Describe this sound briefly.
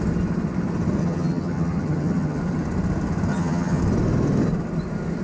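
Go-kart running at speed, heard from on board, its drive note rising and falling as it goes through the corners.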